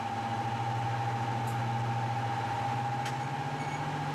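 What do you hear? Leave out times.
Class 55 Deltic diesel locomotive's Napier Deltic engines running at idle.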